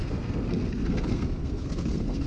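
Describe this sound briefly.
Mountain bike descending fast over wet mud and slush: heavy wind rumble on the microphone and tyre noise, with frequent small rattles and knocks from the bike over the rough ground.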